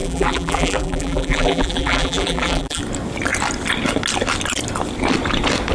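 Chewing a bite of shrimp tempura sushi roll topped with tobiko: crunching and clicking in quick, irregular bursts.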